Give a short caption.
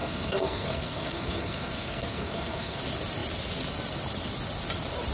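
Food sizzling steadily as it cooks, with a few sharp clicks and knocks scattered through.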